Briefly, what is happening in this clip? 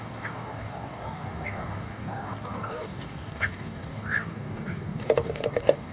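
Domestic ducks feeding.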